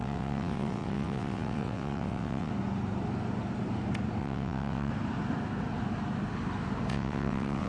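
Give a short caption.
Steady low drone of an idling vehicle engine, with two faint clicks late on.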